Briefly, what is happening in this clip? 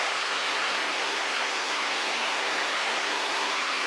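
Steady, even rushing hiss with nothing standing out from it.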